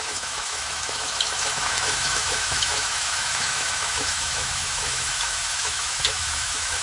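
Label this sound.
deep frying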